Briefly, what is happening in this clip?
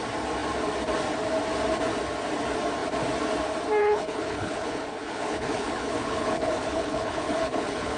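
Drum carder running, its large drum turning at a steady speed.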